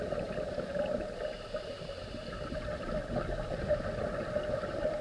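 Steady underwater ambience, a continuous bubbling, gurgling wash of water noise with a steady hum running under it.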